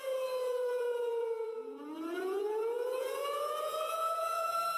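Civil-defence warning siren wailing, sounding a tsunami alert. Its pitch slides down, then about two seconds in a new wail climbs and holds at a steady high pitch.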